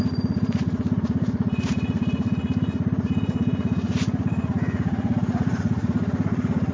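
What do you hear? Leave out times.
Motorcycle engine running at a steady road speed, heard from the pillion seat, with a fast even putter and wind rush.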